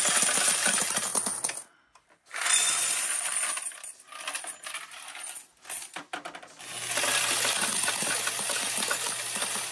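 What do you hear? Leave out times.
Ribao electric coin counter running, its motor humming while brass car-wash tokens clatter through it and pour into a plastic cup.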